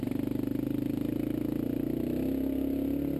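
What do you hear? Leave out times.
Dual-sport motorcycle engine running steadily under load while riding up a dirt trail, with a low, even drone.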